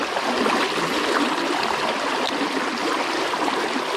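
Flowing water of a small river, a steady even rushing.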